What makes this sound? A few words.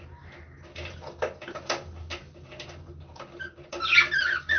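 budgie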